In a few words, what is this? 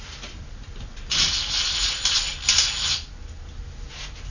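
cordless driver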